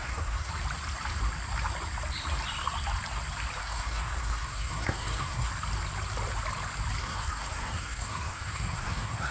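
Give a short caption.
Small river running steadily, with a continuous trickling hiss of water, a low rumble underneath and a thin, steady high-pitched whine. A few faint short chirps come and go.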